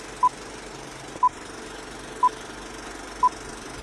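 Film-leader countdown beeps: four short, high, identical beeps, one each second, over a steady background hiss.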